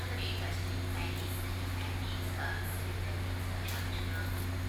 Taipei Main Station - Railway platforms